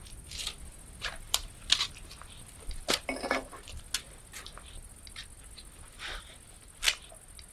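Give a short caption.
Scattered scuffs, taps and clothing rustles of two people stepping up to a low stone wall and sitting down on it.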